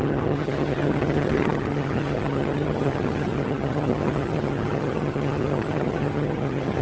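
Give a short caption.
An 18 ft boat's 130 hp motor running at a steady cruising speed, with water rushing along the hull.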